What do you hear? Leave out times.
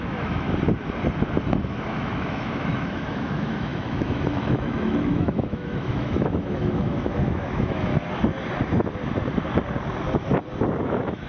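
Steady jet rumble from the four Pratt & Whitney F117 turbofans of a Boeing C-17 Globemaster III banking away after a low pass, with sudden gusts of wind buffeting the microphone.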